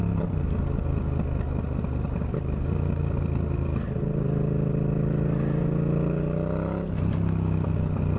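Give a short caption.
Yamaha XSR700 parallel-twin engine through a Shark SRC 4 aftermarket silencer, accelerating through the gears.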